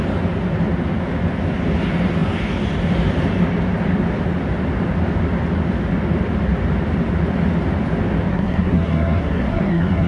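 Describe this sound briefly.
Interior running noise of an InterCity passenger coach under way: a steady, loud rolling rumble of wheels on rail.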